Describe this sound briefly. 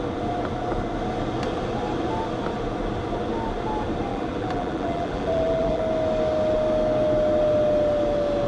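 Steady rush of airflow in a glider cockpit.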